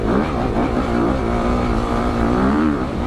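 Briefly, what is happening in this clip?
Dirt bike engine under hard riding, its pitch rising and falling over and over as the throttle is worked over rough trail, heard from the rider's helmet camera.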